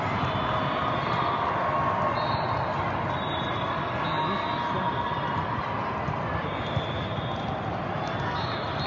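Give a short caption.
Ambience of a busy volleyball tournament hall: many voices talking and calling over one another, with scattered thuds of volleyballs being hit and bouncing across the courts.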